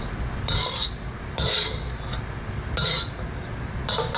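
Metal wok spatula clinking against a wok while scooping fried anchovies into a glass bowl: three sharp clinks about a second apart, then a quick run of three near the end.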